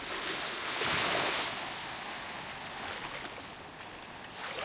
2. waves, close recording, beach, portugal
A very close recording of waves coming to the beach. I did it to get more details on the small differenc sounds waves are producing.
portugal, water, shore, sea, beach